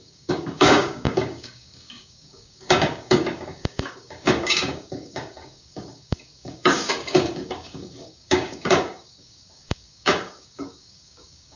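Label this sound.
bandsaw table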